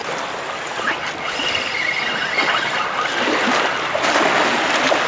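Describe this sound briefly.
Small waves washing steadily on a pebble shore, with a few faint clicks.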